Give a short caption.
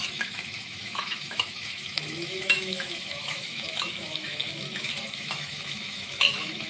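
Hot oil sizzling steadily in a nonstick pan where mustard seeds, green chilli pieces and freshly added ginger-garlic paste are frying, with a few sharp pops and crackles.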